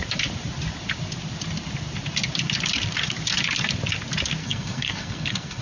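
Hailstones ticking and pattering faintly and irregularly, heard from indoors behind window glass, with a thicker flurry of taps in the middle. A low steady rumble lies underneath.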